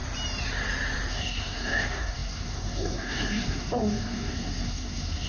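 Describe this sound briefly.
Birds chirping.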